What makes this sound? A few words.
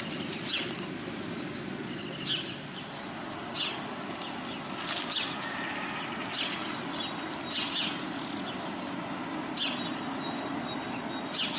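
bird, church bell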